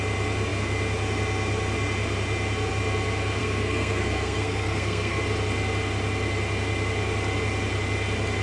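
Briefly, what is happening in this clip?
D-bit grinder's motor and grinding wheel running steadily with no part against the wheel: a low hum with a thin, steady high whine.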